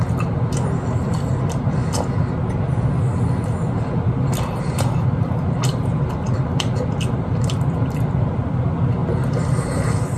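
A person biting into a barbecue rib and chewing the meat close to the microphone, with scattered sharp clicks of teeth and mouth, over a steady low hum.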